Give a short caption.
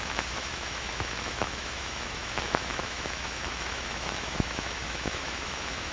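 Steady hiss and low hum of an old film print's silent soundtrack, dotted with scattered clicks and pops, with a faint high whine throughout.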